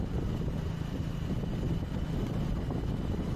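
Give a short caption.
A motorcycle engine running at a steady cruise, heard from the rider's seat with some wind noise.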